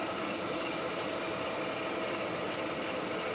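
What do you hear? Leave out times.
Milling machine running steadily, its spiral end mill cutting the flats of a hexagon on a metal fitting, with a steady whine over the cutting noise.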